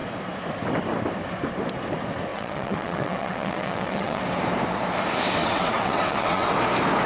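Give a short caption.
Diesel locomotives of a freight train rolling slowly past, engines running and wheels on the rails.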